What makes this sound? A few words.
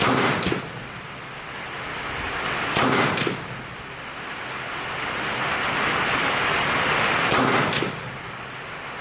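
rifle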